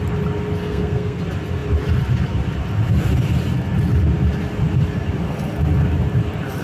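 Steady low rumble of wheels on rails heard from inside a moving electric passenger train, swelling and easing a little, with a faint whine in the first couple of seconds.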